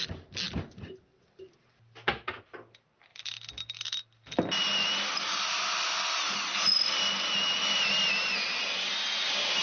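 A socket ratchet clicking in quick, even strokes for about two seconds, then a few knocks. About four and a half seconds in, a cordless drill fitted with a socket starts and runs steadily on a bolt, its motor whine wavering in pitch as the trigger is worked.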